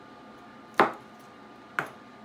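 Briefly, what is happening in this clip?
Chinese cleaver cutting pineapple on a plastic cutting board.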